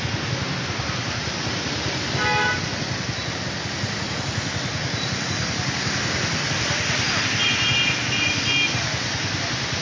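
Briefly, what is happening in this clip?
Motorcycles and auto-rickshaws driving through a flooded street: a steady wash of engine noise and tyres ploughing through standing water, with a few brief horn beeps.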